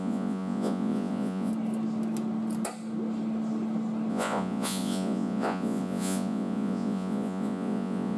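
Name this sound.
welder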